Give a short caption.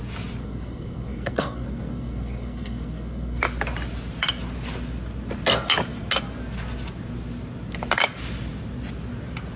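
Glass pasta sauce jars clinking against each other and the wire shopping cart as they are taken off the shelf and loaded in: a dozen or so sharp, irregular clinks over a steady low hum.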